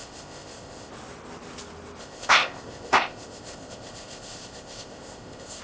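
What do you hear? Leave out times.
Quick repeated scraping strokes from hand work at a kitchen counter.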